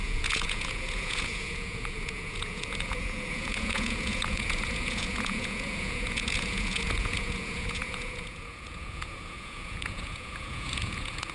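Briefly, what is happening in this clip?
Hurricane wind and blowing sea spray.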